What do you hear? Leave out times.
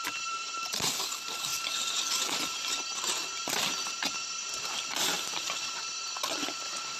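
Dry twigs and leaves crackling and snapping underfoot and against the body as someone pushes through dense forest undergrowth, in irregular sharp cracks. Insects keep up a steady high buzz behind it.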